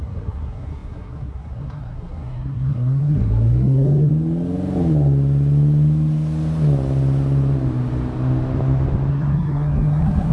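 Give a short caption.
Street traffic heard while riding: a motor vehicle engine hums steadily.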